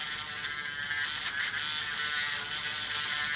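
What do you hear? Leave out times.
Podiatry electric nail drill running continuously, a buzzing whine that wavers in pitch as its burr grinds down extremely thick fungal toenails.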